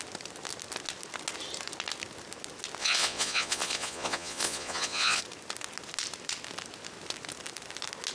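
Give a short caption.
Wood campfire crackling.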